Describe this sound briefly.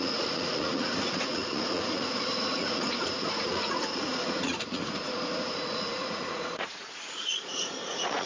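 Electric tram running, heard from inside the passenger cabin: steady rumble of wheels on the rails and the running gear.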